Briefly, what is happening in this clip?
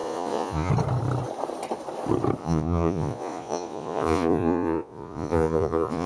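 Male lion at close range roaring and growling aggressively over its meat, one loud burst after another.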